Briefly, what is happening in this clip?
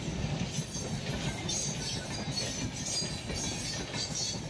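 Long rake of Indian Railways LHB passenger coaches running past at speed: a continuous rumble of wheels with rapid clatter over the rail joints.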